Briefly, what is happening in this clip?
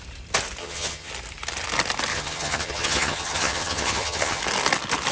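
Kitchen tap running into a plastic basin in a stainless-steel sink, filling it with water.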